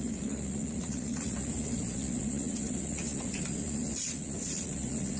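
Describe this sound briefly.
A steady background hum with a constant high-pitched hiss.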